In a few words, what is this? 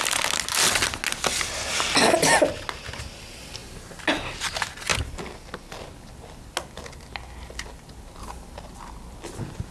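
biscuit wrapper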